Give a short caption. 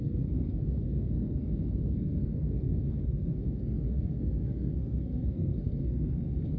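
Steady low rumble of engine and airflow noise inside the cabin of an Airbus A320neo in flight, heard from a window seat.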